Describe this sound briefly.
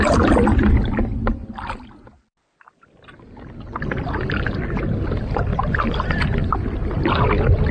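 Kayak paddle strokes dipping and splashing in lake water, with water lapping and wind on the microphone.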